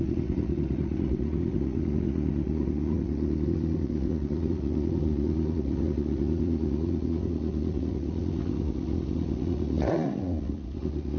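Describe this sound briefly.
Suzuki GSX-R1000 sportbike's inline-four engine idling, with throttle blips.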